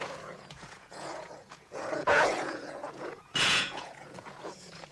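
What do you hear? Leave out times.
White German Shepherd barking and snarling in rapid volleys with short pauses: the aggressive barking of an attack-trained dog lunging at the bars of its cage.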